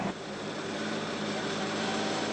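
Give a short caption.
Car engine running with a steady drone as the car drives at night.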